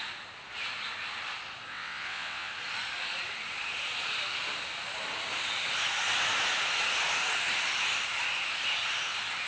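RC trucks running on a dirt track: a loud, steady hissing rush of motors and tyres that grows louder about five and a half seconds in.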